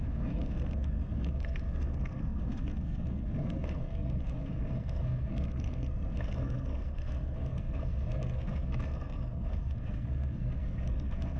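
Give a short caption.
Mountain bike ridden over rough ground, heard from a bike- or rider-mounted GoPro: a heavy steady rumble of wind on the microphone and tyres on the trail, with many small rattles and clicks from the bike.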